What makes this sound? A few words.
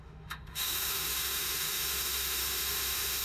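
power ratchet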